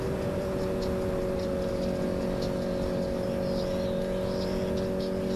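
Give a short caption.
Honda CBR1000RR Fireblade's inline-four engine running at steady cruising revs, its pitch holding level, under a constant rush of wind and road noise from riding at speed.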